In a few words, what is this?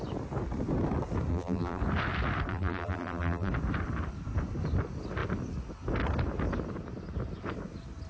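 wind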